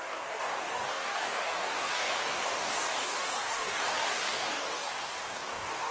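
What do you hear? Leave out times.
Surf washing onto the beach with wind on the microphone.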